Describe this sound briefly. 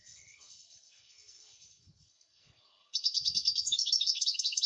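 European goldfinch (chardonneret) singing.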